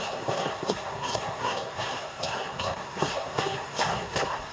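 Coffee distributor being twisted back and forth in an espresso portafilter basket to level the ground coffee: a rhythmic rubbing, about three short strokes a second.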